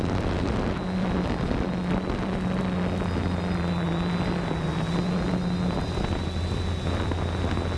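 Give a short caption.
3DR Solo quadcopter's motors and propellers running steadily in flight: a low hum with a thin high whine, mixed with wind noise on the GoPro's microphone.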